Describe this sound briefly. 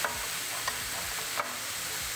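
Garlic, shallot and onion paste sautéing in oil in a non-stick frying pan: a steady sizzle, with a wooden spatula stirring and scraping against the pan.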